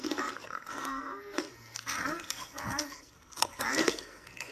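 A few sharp crunches of crisp, deep-fried garlic murukku being broken, the snack's crispness showing in the sound. Short, high-pitched gliding whines come between them.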